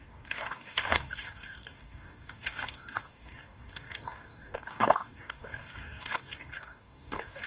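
Dry rice straw and grass on a ditch bank crackling and rustling in short, irregular bursts as a hand pushes through it.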